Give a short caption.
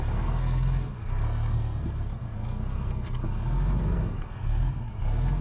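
Mitsubishi Pajero Sport's diesel engine working under load on an off-road track, revving up and falling back again and again, with scattered knocks and clicks.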